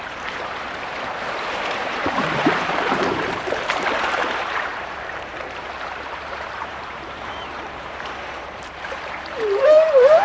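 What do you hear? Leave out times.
Sea water washing in waves, a rushing noise that swells and fades again several times.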